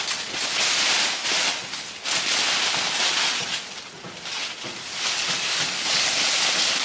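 Tall grass leaves swishing and rustling in uneven swells as a person pushes through on foot, with one brief sharp crack about two seconds in.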